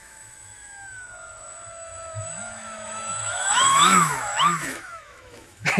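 Electric motor and propeller of a Dynam Primo STOL RC airplane whining in flight. It grows louder towards a low pass about three and a half seconds in, where the pitch rises and falls, then stops abruptly. Near the end come two short loud bursts of another sound.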